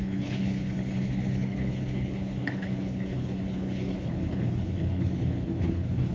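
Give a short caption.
Steady low engine drone.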